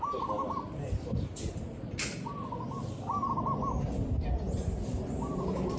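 Zebra dove cooing: four short phrases of soft rolling coos, each a quick run of three or four notes. A single sharp click comes about halfway through.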